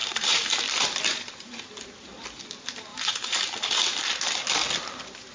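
Shiny foil trading-card pack wrapper crinkling and tearing as it is ripped open by hand, in two spells of crackling: one at the start and one from about three seconds in.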